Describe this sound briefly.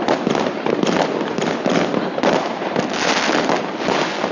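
Many fireworks going off at once all around a town: a dense, unbroken crackling and banging with no pause.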